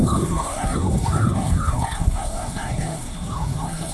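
Water running and splashing in a children's splash pool, with children's voices calling in the background over a steady low rumble.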